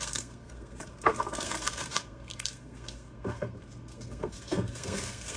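Plastic rustling and crinkling as small items are handled and set into hard plastic wall-mounted parts bins. There is a sharp knock about half a second in and a few lighter knocks a few seconds later as things land in the bins.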